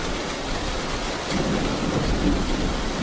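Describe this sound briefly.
Heavy rain pouring onto a car's roof and windshield, heard from inside the cabin as a steady hiss, with low rumbles swelling up several times.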